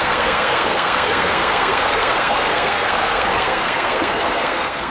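Loud, steady rush of water, easing off near the end.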